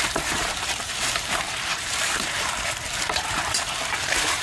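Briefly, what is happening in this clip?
Plastic-gloved hands squeezing and turning chicken pieces in a thick, wet marinade in a stainless steel bowl: irregular wet squelching with plastic crinkling and many small sticky clicks.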